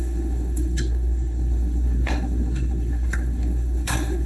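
A spoon clicking faintly against a bowl a few times as a boy stirs snow ice cream, over a steady low hum.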